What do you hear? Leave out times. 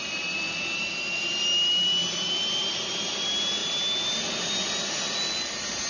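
Turbomeca Palouste gas-turbine air-start unit spooling up, the normal sound of a healthy start.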